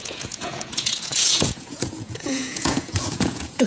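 Handling sounds from a cardboard box covered in wallpaper sticker: a box cutter trimming the sticker paper at the box rim, with paper rustling and a few light knocks. A short scraping rustle about one and a half seconds in is the loudest sound.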